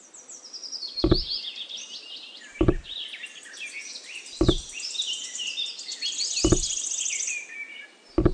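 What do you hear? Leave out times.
Small hand tools working clay and miniature bricks.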